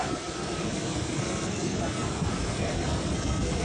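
Steady, loud rumble and hiss of a busy airport apron beside a parked airliner, with a faint high whine that comes and goes in short spells.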